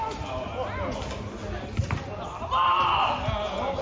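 A football kicked once with a sharp thud about halfway through, among players' voices calling across the pitch. Shortly after, a loud shout lasting about half a second.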